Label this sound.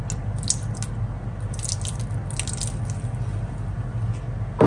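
glass bowl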